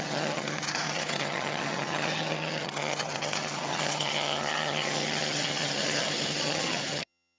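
Several 150 GP class racing kart engines running at high revs as a pack of karts passes, their pitches rising and falling over one another. The sound cuts off abruptly near the end.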